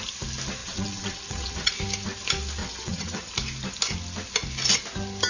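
Diced red onion sizzling in hot butter and oil in a large aluminium pot, a steady hiss with scattered sharp crackles and spits.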